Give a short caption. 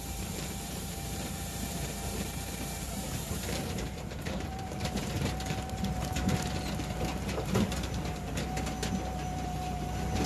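Brute Force 14-24 firewood processor running under its 26.5 HP Kohler EFI engine, with a steady engine hum and a steady hydraulic whine, cutting and splitting logs.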